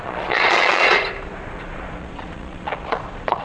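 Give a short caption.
A bicycle loaded with bundled newspapers tipping over onto the pavement: a clatter of knocks.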